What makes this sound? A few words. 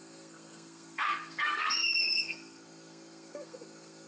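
dog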